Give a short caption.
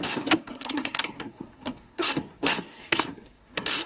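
Ratchet wrench clicking in quick uneven runs as the bolts of a BMW E39 front window regulator are turned, with knocks of metal parts inside the door.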